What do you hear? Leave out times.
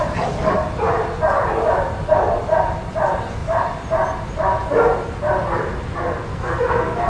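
Several dogs barking in quick, repeated bursts, with short lulls between bouts.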